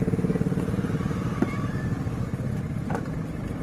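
Motorcycle engine running close by and fading as it moves off over the first couple of seconds.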